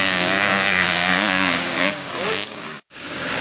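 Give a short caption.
Motocross bikes' engines revving hard, the pitch climbing and dropping as the throttle is worked, in a series of short clips that cut off abruptly one after another.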